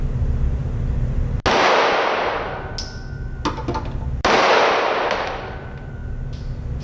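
Two pistol shots about three seconds apart, each a sharp crack followed by a long echoing decay in the enclosed indoor range, with a few faint clicks between them.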